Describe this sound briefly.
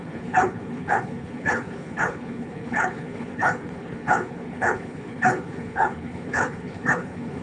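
Dog barking over and over, played back from a video on a device's speaker.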